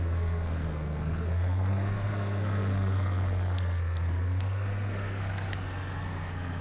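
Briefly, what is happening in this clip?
Case IH CVX 1170 tractor's engine running steadily under load, heard from inside the cab, while pulling a reversible plow through hard ground.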